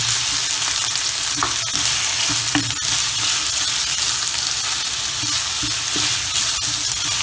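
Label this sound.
frying onions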